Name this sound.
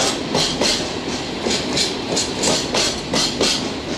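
freight train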